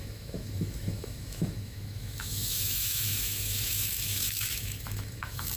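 Tiny resin diamond-painting drills poured from the spout of a plastic drill tray into a plastic storage compartment, a steady hissing trickle that starts a couple of seconds in. It follows a few light clicks of the plastic tray and case being handled.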